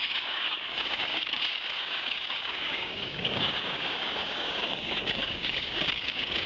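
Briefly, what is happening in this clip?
Wind rushing over the microphone of a camera carried by a downhill skier, mixed with the hiss of skis sliding over packed snow.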